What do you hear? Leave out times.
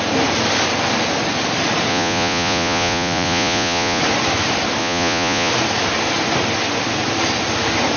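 Electric arc welding on a steel gate frame: the arc's steady crackling hiss, broken by a few sharp pops.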